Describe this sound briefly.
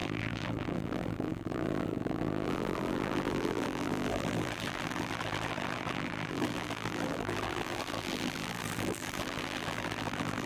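Motocross bike engines running hard on the track, their pitch repeatedly rising and dropping back as the throttle is worked.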